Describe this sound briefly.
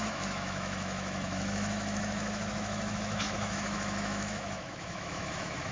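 JCB backhoe loader's diesel engine running steadily under load as the machine is bogged in mud, its engine speed stepping up and down a little several times.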